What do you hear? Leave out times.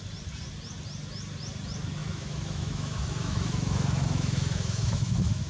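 Outdoor ambience.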